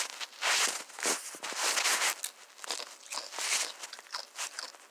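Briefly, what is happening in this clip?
A crunchy rolled tortilla chip (Doritos Dinamita) being bitten and chewed close to the microphone.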